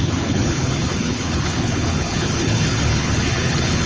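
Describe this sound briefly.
Steady outdoor background noise with a low rumble.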